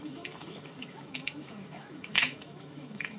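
Tape being picked at and peeled off a small gift box: scattered crinkles and clicks, with one short, sharp rip a little under two and a half seconds in.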